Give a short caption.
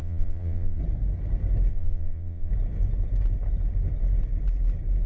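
Car driving along an unpaved dirt track, heard from inside the cabin: a steady low rumble of engine and tyres, with a few faint light ticks.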